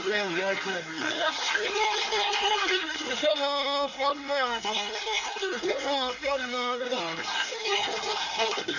Botanic Gardens, Durban, NoMashizolo traditional street busker
NoMashizolo traditional street busker in Durban KwaZulu Natal
Berea, South Africa, April 2009